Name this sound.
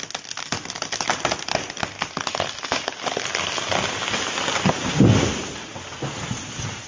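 falling tree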